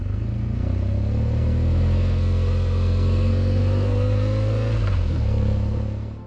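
BMW R1200GS Adventure's boxer twin engine pulling away and accelerating, its pitch climbing steadily, with a short break about five seconds in before it runs on. The sound cuts off abruptly near the end.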